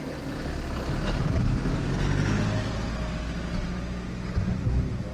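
Golf cart on the move: a steady low engine hum with road noise that comes in just after the start, and a couple of short knocks near the end.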